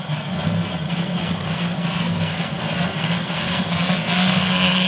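Turbocharged diesel engine of a light limited turbo pulling tractor running hard under load down the pull track, a steady drone that grows louder about four seconds in.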